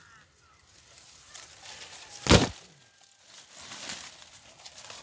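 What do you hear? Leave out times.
Leaves and twigs rustling and crackling as a monkey moves through a shrub.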